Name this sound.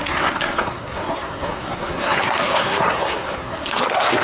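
wading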